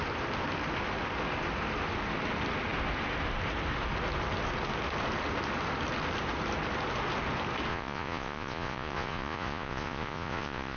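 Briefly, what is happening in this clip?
Steady rain falling on a sheet-metal roof: a dense, even patter of drops.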